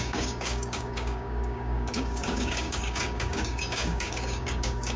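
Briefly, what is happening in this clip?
Quarters clinking and dropping in a coin pusher arcade machine, a dense run of small metallic clicks.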